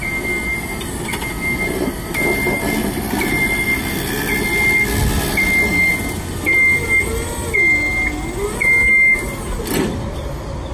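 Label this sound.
lift alarm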